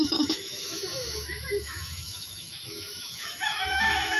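A rooster crowing, one long drawn-out call that slowly falls in pitch, starting near the end. A brief louder burst of sound comes at the very start.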